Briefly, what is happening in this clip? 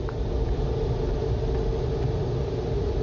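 A steady, loud mechanical drone heard inside a car's cabin.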